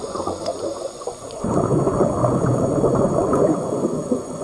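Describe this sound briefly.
Scuba diver's breathing heard underwater.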